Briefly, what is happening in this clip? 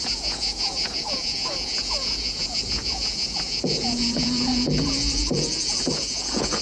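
Insects chirping in a steady, pulsing high drone.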